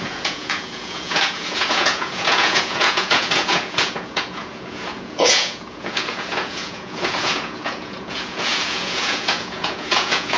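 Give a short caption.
Stiff old paper crackling and rustling as a steam iron is slid and pressed across it on an ironing board. There are many short crackles, with a few louder ones.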